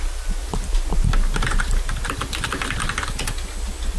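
A quick run of keystrokes on a computer keyboard, with the busiest stretch in the middle of the clip, over a steady low electrical hum.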